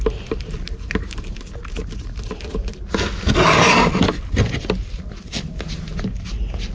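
A cat eating wet food off a paper sheet: a run of small, quick chewing and licking clicks, broken about three seconds in by a louder rush of noise lasting about a second.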